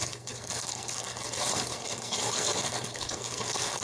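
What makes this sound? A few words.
plastic bag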